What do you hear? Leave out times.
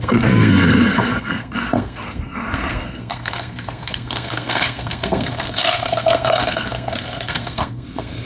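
Foil trading-card pack wrapper crinkling and a stack of cards being handled and slid, with scattered small clicks.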